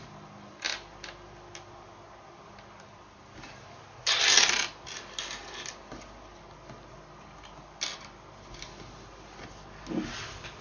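Plastic Lego pieces handled and picked through on a wooden table: scattered light clicks and taps, with a longer clatter about three and a half seconds in.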